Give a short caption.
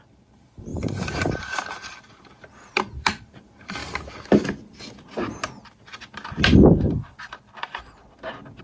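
Plastic parts of a Bodum coffee grinder's housing rubbing and clicking as they are worked into place by hand, with a few sharp clicks.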